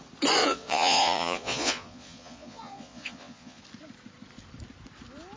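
A person coughing twice, loud and close, about half a second and half a second in, then quiet outdoor background with a faint child's voice near the end.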